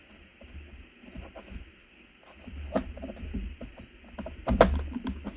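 A hard plastic plate being pressed and shifted by hand against a metal dumbbell end housing, making scattered scraping, rustling and small clicks as its holes are worked down over raised bosses. There is a sharper knock about four and a half seconds in.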